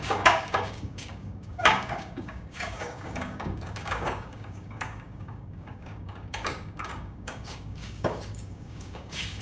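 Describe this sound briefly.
A wooden door being handled.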